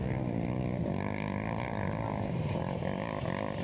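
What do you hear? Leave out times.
A pickup truck's engine running hard as it drives through sand and mud.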